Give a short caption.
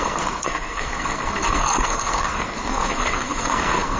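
Haibike Sduro electric mountain bike descending a dirt and leaf trail at speed: steady tyre rolling noise with the frame and components rattling over bumps. Sharp knocks from hits on roots or rocks.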